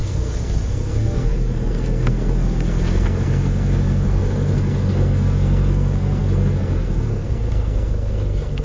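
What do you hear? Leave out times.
SUV engine and drivetrain running in a low gear at slow off-road speed, heard from inside the cabin as a steady low rumble whose pitch shifts up and down with the throttle.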